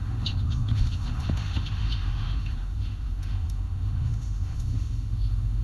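Low steady hum of a running well pump system as the water pressure climbs toward the pressure switch's cut-out, with scattered faint high chirps over it.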